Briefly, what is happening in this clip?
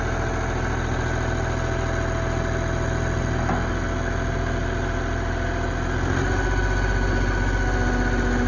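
John Deere 5205 compact utility tractor's diesel engine running steadily.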